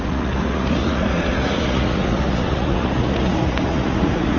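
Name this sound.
street ambience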